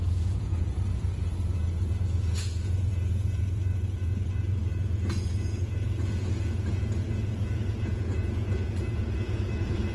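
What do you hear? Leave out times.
A Union Pacific freight train rolling past at close range.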